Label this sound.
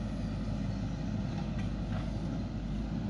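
backhoe loader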